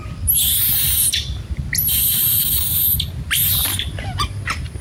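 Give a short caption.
Baby long-tailed macaque crying in distress.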